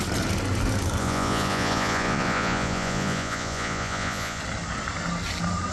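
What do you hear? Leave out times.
POLEEJIEK PLJ2008 dual-motor fat-tire electric bike riding off under power.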